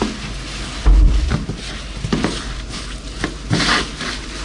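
A hand tossing and patting pieces of fish in a plastic bowl of dry seasoned crumb coating: soft rubbing and patting with scattered light taps, and a dull thump about a second in.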